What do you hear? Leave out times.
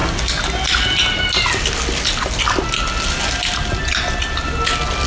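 Close-up eating sounds: biting into and chewing a whole spicy braised squid, with soft wet smacks and mouth clicks.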